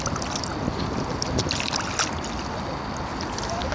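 Choppy river water lapping and splashing against a kayak's hull, with wind rumbling on the microphone. Small splashes come and go, with a sharper one about two seconds in.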